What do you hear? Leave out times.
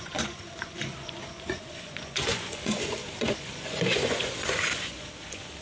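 Milk poured from a steel mug through a small metal strainer into a steel milk can, with several sharp clinks of metal on metal.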